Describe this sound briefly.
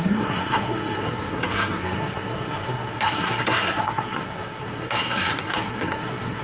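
Perforated metal spatula stirring shredded cabbage and minced beef in a metal pan, with irregular scrapes and clinks against the pan.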